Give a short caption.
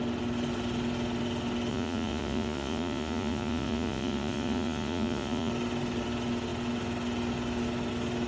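A 16 mm film projector running: a steady mechanical hum with two fixed tones over a bed of hiss.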